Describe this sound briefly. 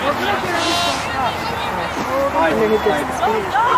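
Indistinct shouts and calls from players and spectators across an open soccer field throughout.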